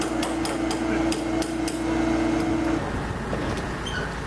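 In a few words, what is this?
metal tapping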